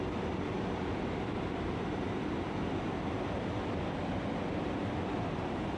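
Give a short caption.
GE Silverliner IV electric multiple-unit train standing at the platform, its on-board equipment running with a steady hum and a faint high whine.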